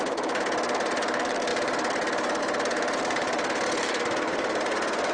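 Homemade steel-frame power hammer running steadily, its dies striking an aluminum panel in a rapid, even stream of blows as the panel is planished smooth.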